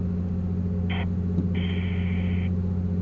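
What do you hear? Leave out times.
Steady low drone of a ship's machinery, holding an even pitch and level throughout.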